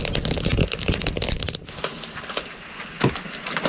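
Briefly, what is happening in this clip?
Paper tea packet crinkling as it is handled, and a wood fire crackling in a rocket stove, making many sharp, irregular crackles and clicks.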